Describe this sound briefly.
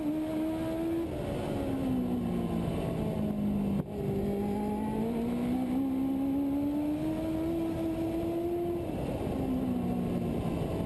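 Race car engine under load on a track, climbing in pitch as it accelerates down each straight and falling away as the driver lifts for the turns.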